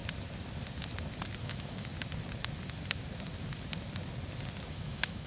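Open wood fire crackling, with irregular sharp pops.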